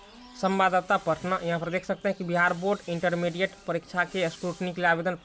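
Speech only: a man talking in Hindi, starting after a pause of about a second.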